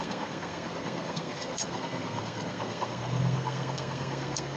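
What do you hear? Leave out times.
Knitting needles clicking now and then: a few sharp, separate ticks over a near-quiet room.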